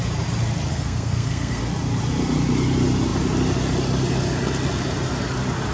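Steady low background rumble with a faint hum, growing a little louder about two and a half seconds in.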